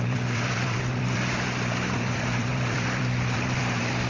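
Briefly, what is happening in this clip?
Water rushing and splashing along a small boat's hull, with the boat's motor humming steadily.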